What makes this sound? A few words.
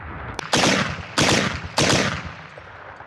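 machine gun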